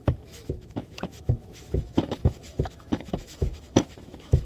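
A quick series of soft knocks and thumps close to the microphone, about three a second and uneven in strength, with the loudest one near the end.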